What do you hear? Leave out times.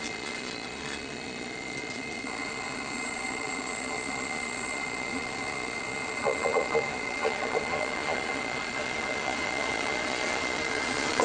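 London Underground S7 Stock electric trains running on the rails, the noise building steadily louder as a train draws near, with a steady high whine over it for the later two-thirds.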